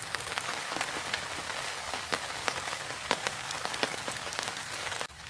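Steady rain, with many single drops ticking sharply through the hiss. It cuts to a much quieter level near the end.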